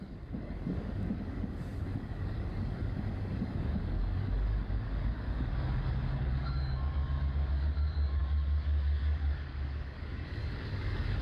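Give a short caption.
JR Tokai KiHa 40-series diesel railcar moving along the track.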